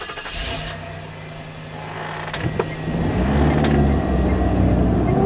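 A vehicle engine running, its pitch rising and falling and growing louder. There is a sudden hit at the start and a swoosh about half a second in.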